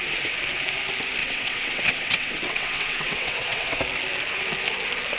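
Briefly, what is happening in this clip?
Märklin model train running along the layout's track, heard from on board: a steady whirring hiss with occasional sharp clicks.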